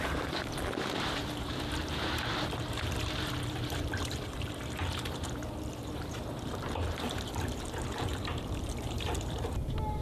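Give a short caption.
Brown slurry of sheep manure and water trickling out of the bottom valve of an IBC tote and splattering onto gravel.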